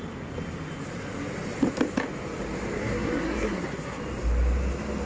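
Steady street traffic noise with a low rumble that swells about four and a half seconds in, and a couple of sharp knocks about two seconds in.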